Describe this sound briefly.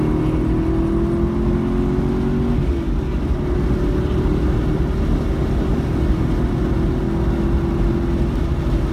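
Car engine pulling at track speed, heard from inside the cabin under heavy road and wind rumble; its pitch rises and falls steadily as the throttle is worked, with no shifts or breaks.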